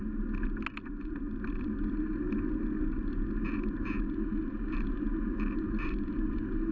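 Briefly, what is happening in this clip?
Steady wind buffeting and tyre-on-asphalt rumble picked up by a camera mounted on a moving mountain bike, with a few brief knocks from road bumps or the bike.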